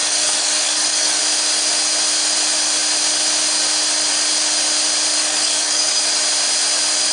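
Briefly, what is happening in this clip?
Festool OF 2200 plunge router running steadily at full speed, an even motor whine with no change in pitch.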